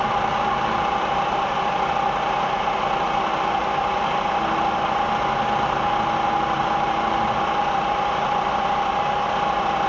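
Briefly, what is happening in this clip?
Variable-speed Series 1 Bridgeport knee milling machine running.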